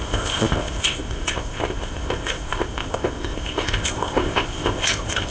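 A person chewing a mouthful of fufu and peanut soup close to the microphone: irregular wet smacks and clicks of the mouth, with a sharper click about a second in.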